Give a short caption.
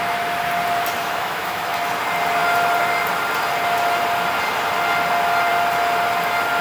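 Bacci T4MO CNC asymmetric lathe cutting wooden parts: a steady high whine from the machine over a constant hiss of the cutters working the spinning wood.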